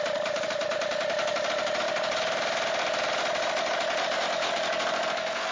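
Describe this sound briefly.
A Solex 2200 moped's small two-stroke engine runs on its own with a fast, crackling buzz just after first starting, restricted (bridé) as standard.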